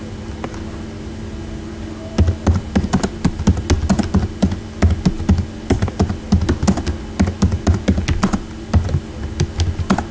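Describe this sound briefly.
Typing on a computer keyboard.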